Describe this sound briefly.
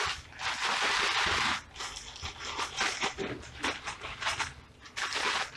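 Plastic bag crinkling and rustling as chicken wings are shaken in a seasoned flour mixture inside it, in three bursts of shaking with a few dull thuds.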